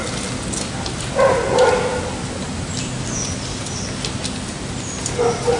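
Songbirds chirping in short high notes and ticks around backyard feeders, with one louder, lower animal call about one and a half seconds in and a shorter one near the end.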